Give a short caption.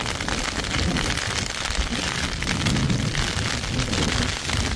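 Rain falling steadily: a dense rush of noise with many small ticks of drops landing.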